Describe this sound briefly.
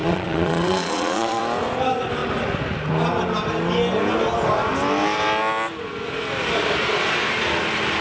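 BMW E30 race car's engine revving hard.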